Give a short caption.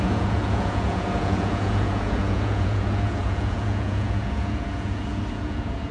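Siemens Combino tram running along its track: a steady low hum and rumble of wheels on rail.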